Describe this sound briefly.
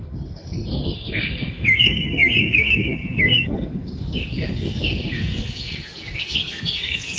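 Several songbirds chirping and singing, with repeated trilling phrases and high thin notes, over a low rumble.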